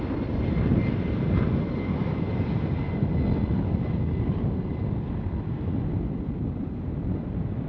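A C-17 Globemaster III's four turbofan engines at takeoff power as the jet lifts off and climbs away: a steady deep rumble with a thin whine on top. The whine and the higher part of the sound fade through the second half as the aircraft recedes.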